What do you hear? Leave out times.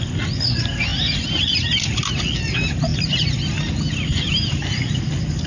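Small birds chirping over a steady low outdoor rumble.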